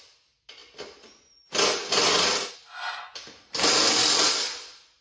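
Cordless impact driver rattling in short runs as it tightens the mounting bolts of a new mower-deck blade spindle. The tail of one run is heard at the start, then two full runs of about a second each, about two and about four seconds in. The tightening is meant to draw the slightly bent deck back into position.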